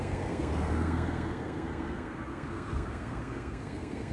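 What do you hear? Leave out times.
Road traffic going by.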